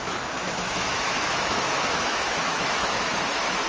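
Steady, even rushing air noise of a large workshop's ventilation fans running, a little louder from about a second in.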